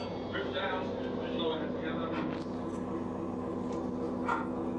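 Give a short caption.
A steady mechanical hum with several held tones, broken by scattered short knocks and clicks.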